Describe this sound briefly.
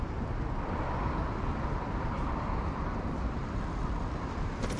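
Steady rushing noise on a bicycle-mounted camera riding through city streets: wind and rolling noise from the bike mixed with road traffic. A few short, sharp clicks stand out.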